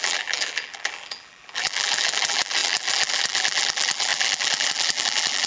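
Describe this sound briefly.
Small single-cylinder four-stroke model engine with points-and-coil spark ignition being started. It fires in fits: short spells of running with pauses between them.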